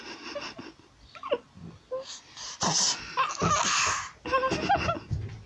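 A baby breathing hard and vocalizing in short breathy bouts with brief high coos and squeals, loudest about two and a half to four and a half seconds in.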